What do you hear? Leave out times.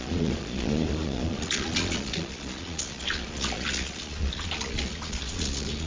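Rain falling.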